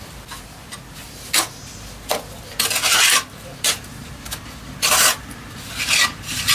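Steel mason's trowel scraping wet cement mortar off a board and onto a rendered wall: several short rasping scrapes and a few sharp taps, starting about one and a half seconds in.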